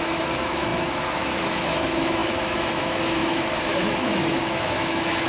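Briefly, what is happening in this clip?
Cylindrical grinding machine running on test: a steady motor and spindle hum with a gently pulsing tone as the table traverses.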